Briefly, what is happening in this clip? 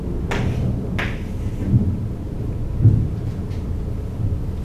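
Chalk strokes on a blackboard.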